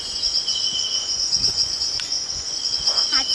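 Meadow insects chirring steadily, a high, fast-pulsing buzz, with one short click about two seconds in.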